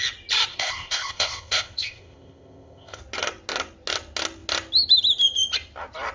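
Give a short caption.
Male Javan myna calling: rapid harsh clicking notes mixed with wavering, gliding whistles.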